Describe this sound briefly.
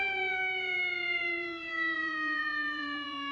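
An FDNY fire engine's mechanical siren, spun up just before and now winding down in one long, slowly falling wail with a rich, buzzy stack of overtones.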